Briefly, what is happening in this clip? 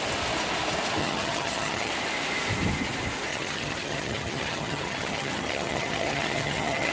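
Braiding machines running together: a steady, dense mechanical clatter of bobbin carriers travelling round their tracks.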